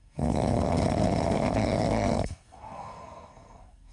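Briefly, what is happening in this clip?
A sleeping cat snoring.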